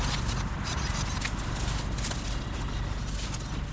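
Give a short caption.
Shrub branches being cut with hand loppers and pulled from a bush: irregular snips, snaps and leaf rustling over a steady low hum.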